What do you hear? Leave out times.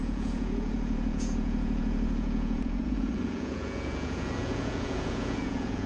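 Fire engine's engine running as the truck drives slowly, its pitch rising and falling with the throttle. A few short sharp clicks sound over it.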